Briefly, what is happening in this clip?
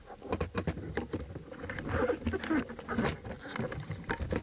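Water rushing and churning over an underwater camera on a speargun as the diver swims, with many irregular clicks and knocks.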